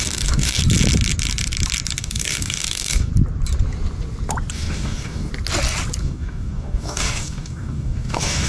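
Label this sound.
water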